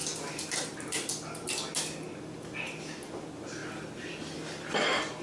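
Cooking utensil stirring tortellini in a pot, with several short clinks and scrapes against the pot, then a louder clatter of about half a second near the end.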